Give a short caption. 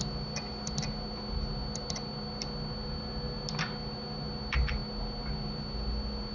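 Scattered clicks and taps of a computer keyboard and mouse, a few at a time.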